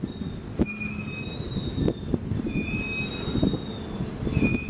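Rail-carrier flatcars loaded with long steel rails rolling past, their steel wheels rumbling with short high squeals recurring every second or so and a few sharp clanks.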